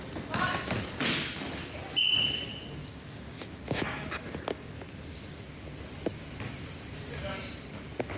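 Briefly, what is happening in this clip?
A basketball being dribbled on a hardwood gym floor during a game, with scattered short high squeaks and the echo of a large gym.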